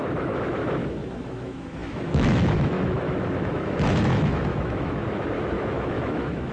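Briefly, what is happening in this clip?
Battle soundtrack of gunfire and explosions: a continuous din of firing.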